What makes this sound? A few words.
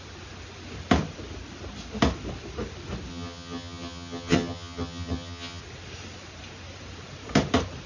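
crayon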